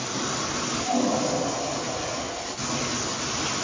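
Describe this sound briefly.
Bath water running steadily into a tub as a dog is washed and rinsed, an even hiss.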